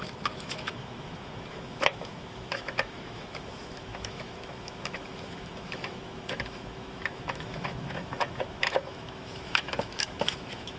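Hand tools working bolts on a diesel engine's top end: irregular metallic clicks and clinks of a socket ratchet and wrench, some in quick little clusters.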